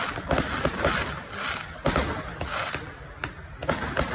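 Aerial fireworks bursting: a string of sharp bangs and pops at irregular intervals, some in quick clusters, with crackling between them as the shells scatter gold crackling stars.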